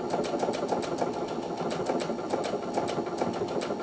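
Brother sewing and embroidery machine running steadily, its needle mechanism ticking quickly and evenly as it sews a wide sideways-fed decorative wave stitch.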